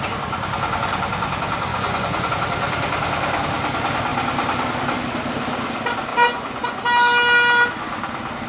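Steady street traffic with a vehicle horn: a few short toots about two-thirds of the way through, then one longer honk of under a second.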